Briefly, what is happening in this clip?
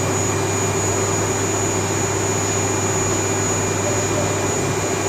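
CNC vertical milling machine spindle running with an end mill cutting an aluminum plate under flood coolant. It makes a steady high-pitched whine over a constant hiss and hum.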